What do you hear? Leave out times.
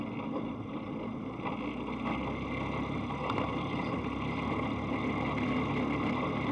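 Dune buggy engine running steadily while the buggy drives along sand, heard from a camera mounted on the buggy's front frame, with a dense clattering rattle over the engine and a few sharper knocks.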